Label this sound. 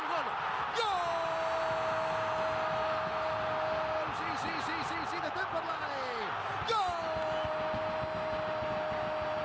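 commentator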